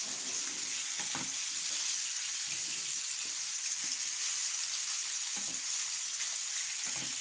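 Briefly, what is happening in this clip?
Marinated boneless chicken pieces sizzling steadily in hot oil in a nonstick frying pan, with occasional short scrapes and knocks as the pieces are stirred and turned.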